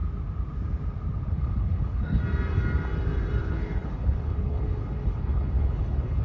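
Distant train air horn blowing one long blast of about two seconds, a chord of several tones, over a steady low rumble.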